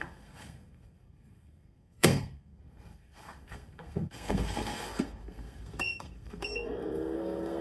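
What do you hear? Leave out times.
Handling knocks and clinks from a vacuum flask.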